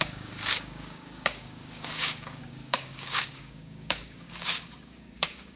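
Coconut being husked by hand with a blade: a sharp knock as the blade bites into the husk, then a tearing rustle as a strip of fibrous husk is pulled away, five times at a steady pace of about one every second and a half.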